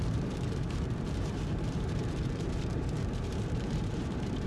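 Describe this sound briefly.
Car driving through heavy rain: steady road and engine noise with rain on the vehicle.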